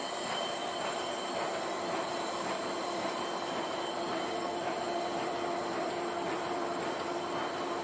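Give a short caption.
Automatic non-woven cap making machine running: a steady mechanical noise with faint whining tones.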